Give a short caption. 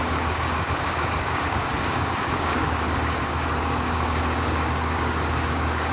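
XCMG QY25K truck crane's diesel engine running steadily, a constant low drone, while the crane holds a hoisted load.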